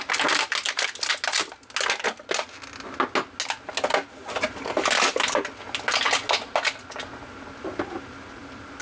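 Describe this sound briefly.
Plastic toy parts being cut free from their blister packaging.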